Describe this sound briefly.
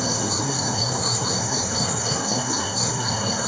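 Night insects chirping steadily: a continuous high trill with an evenly pulsed chirp over it, on a low background hiss.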